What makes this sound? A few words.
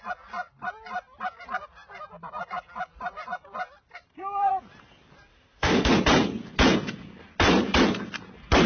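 goose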